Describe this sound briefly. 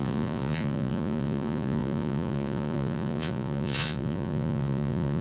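Microwave oven running with a steady mains hum from its magnetron transformer, and a few faint clicks.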